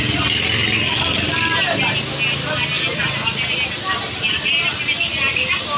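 A motor vehicle's engine running close by, a low hum that fades out about three and a half seconds in, over background voices.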